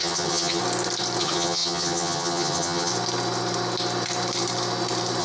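A salmon patty frying in a hot pan, sizzling with a dense, irregular crackle of small pops over a steady low hum.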